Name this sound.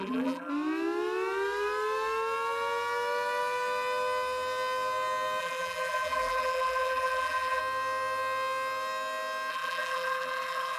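warning siren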